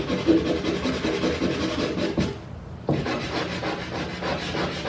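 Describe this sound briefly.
Stick of charcoal scratching and rubbing across canvas in shading strokes.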